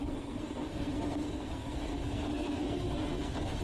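An engine running steadily, a constant hum over a low rumble.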